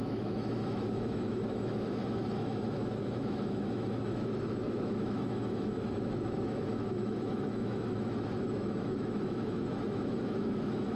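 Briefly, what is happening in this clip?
Diamond DA40 single-engine piston aircraft's engine and propeller running steadily at cruise power, heard inside the cabin as a constant drone.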